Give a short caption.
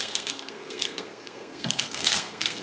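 Ragdoll kittens playing with toys on a rug: a rapid, irregular patter of small clicks and scratches, with a few louder knocks.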